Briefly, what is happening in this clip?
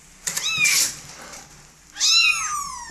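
A litter of 20-day-old kittens mewing.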